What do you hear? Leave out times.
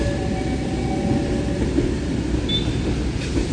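KAI stainless-steel passenger train, the Mutiara Selatan trainset, rolling past over the level crossing: a steady rumble of wheels on rail.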